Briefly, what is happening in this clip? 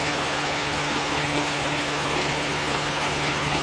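Steady drone of a Cessna light aircraft's piston engine and propeller in flight, heard inside the cabin, with a low hum under a wide rushing hiss of wind and airframe noise that holds constant.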